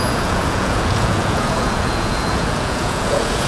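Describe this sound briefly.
Outdoor street ambience of a marching crowd.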